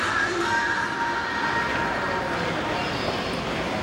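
Steady city street noise: a continuous low rumble of passing trains or traffic with a few thin tones that fade out about one and a half seconds in, and voices mixed in.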